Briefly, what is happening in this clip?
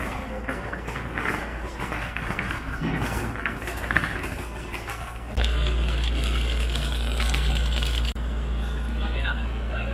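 Street ambience of indistinct voices from people walking past and sitting at café tables.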